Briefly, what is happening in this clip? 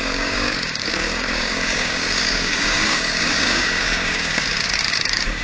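Honda CRF450's single-cylinder four-stroke engine running under load on a trail ride, revving up and down with the throttle, with a few sharp knocks as the bike goes over rough ground.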